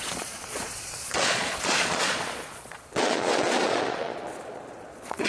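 Lit firework's fuse hissing, then a sharp bang about a second in with a few cracks after it, and a second, louder bang about two seconds later that fades out slowly.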